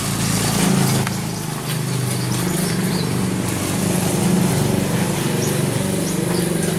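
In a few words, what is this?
engine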